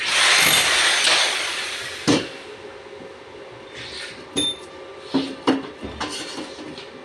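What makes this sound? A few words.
chipping gun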